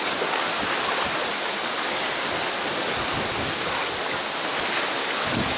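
Steady wind and water ambience at a marina's edge, an even hiss with a brighter high band. A brief low bump of wind on the microphone comes near the end.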